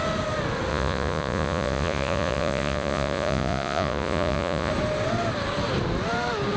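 ZMR X210 racing quadcopter's motors and propellers whining, heard from on board, the pitch rising and dipping repeatedly with throttle changes over a low rumble of wind and vibration.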